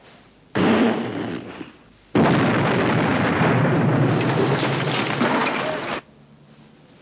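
Artillery explosions: one blast about half a second in that dies away, then a longer stretch of continuous explosions from just under two and a half seconds in that cuts off suddenly.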